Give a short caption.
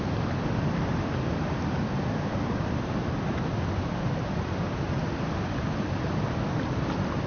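Steady rush of river water flowing fast through shallow riffles, an even noise without breaks.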